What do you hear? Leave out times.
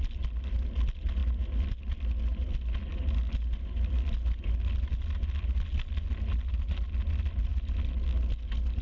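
Steady low rumble of wind buffeting the microphone of a camera on a moving bicycle, mixed with road vibration, beginning sharply as the ride gets under way; faint passing traffic under it.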